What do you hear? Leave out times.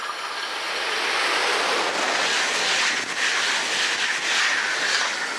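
ÖBB Taurus electric locomotive and its passenger coaches approaching and passing close by at speed.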